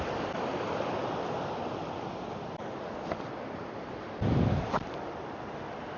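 Steady rushing of a mountain trout stream's flowing water. A short thump and a sharp click break in near the end.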